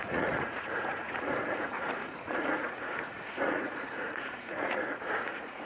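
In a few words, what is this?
breathing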